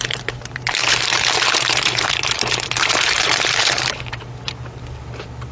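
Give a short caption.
A paper burger wrapper crinkling and rustling close to the microphone as the burger is handled, in two long stretches.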